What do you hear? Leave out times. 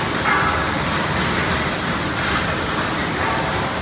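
Goliath 250 single-chamber pig scalding and dehairing machine with a scraper roller, running with a loud, steady mechanical rumble.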